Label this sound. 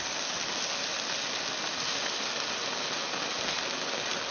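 frying food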